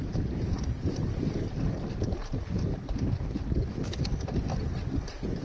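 Mountain bike being ridden along a sandy trail, with wind buffeting the microphone as a steady low rumble. Scattered short clicks and rattles come from the bike, a cluster of them about four seconds in.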